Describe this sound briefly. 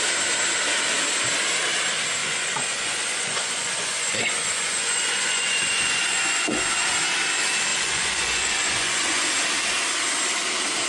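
Cordless drill spinning a carpet brush that scrubs shampoo foam into a cloth seat's upholstery: a steady motor whine over the brush noise.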